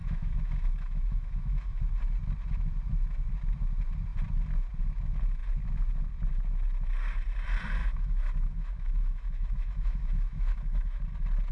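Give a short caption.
Car driving at low speed, a steady low rumble of engine and tyre noise carried through the dashboard into a camera mounted inside the cabin, with a few brief rattles.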